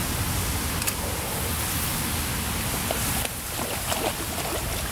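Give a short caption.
Steady wind rushing over the microphone, with scattered short knocks and a few splashes as a hooked carp thrashes at the surface.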